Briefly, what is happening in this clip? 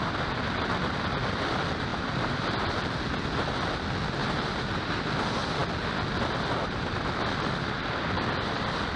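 Loud, steady wind rush buffeting the microphone of an onboard camera on a small aircraft in flight, with no clear engine or motor tone standing out.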